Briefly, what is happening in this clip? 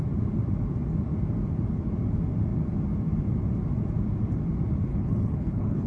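Steady low rumble of jet airliner cabin noise in flight: engine and airflow noise heard from a window seat inside the cabin.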